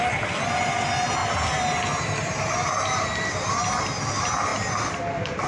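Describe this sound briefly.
Small electric gear motors of a toy RC excavator whirring as it drives on its plastic tracks and moves its boom. The whine rises and falls in repeated short swells.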